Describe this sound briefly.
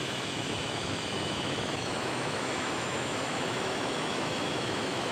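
Angle grinder with a thin abrasive cut-off disc cutting through steel square tube: a steady high whine over harsh grinding noise.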